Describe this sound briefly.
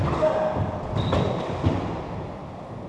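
Squash rally: sharp hits of a squash ball off rackets and the court walls, about a dozen of them at an uneven pace, each ringing out in the echoing court. Short high shoe squeaks on the wooden floor come in between.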